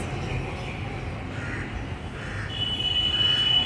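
A crow cawing three times, short calls about a second apart, starting about one and a half seconds in. A steady high whistling tone comes in near the end.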